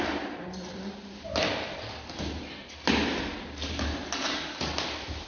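Plastic stretch wrap being peeled and ripped off a wooden wardrobe, in several separate rips with short pauses between.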